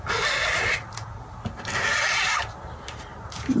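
Plastic squeegee scraping leftover torch paste across a fine-mesh screen-printing stencil: two scraping strokes, the second a little longer than the first.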